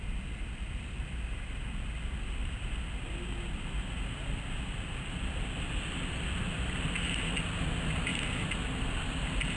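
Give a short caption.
ET22 electric locomotive hauling a passenger train into a station: a steady running rumble of the locomotive and wheels on the rails that slowly grows louder as it draws in.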